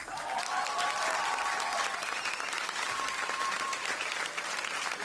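Audience applauding: dense, steady clapping, with a few voices calling out over it.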